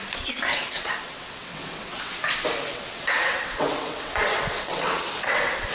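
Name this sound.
spray bottle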